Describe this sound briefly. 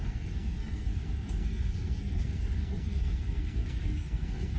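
Steady low rumble of an underground metro station, with a few faint clicks.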